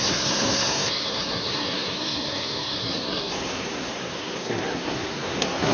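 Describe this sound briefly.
Surf of a small storm on the Black Sea breaking on the beach and against concrete breakwaters: a steady rush of waves.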